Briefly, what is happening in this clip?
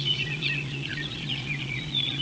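A chorus of birds chirping and twittering.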